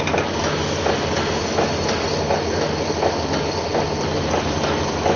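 Cylinder honing machine running a rigid diamond hone head through a bore of a torque-plated big-block engine block, taking a couple thousandths out toward finish size: a steady machine hum with faint regular ticks.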